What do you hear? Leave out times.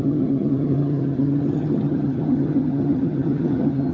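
Steady cabin noise inside a Boeing 767-200 descending on approach: a low, even drone of jet engines and airflow with a steady hum running through it.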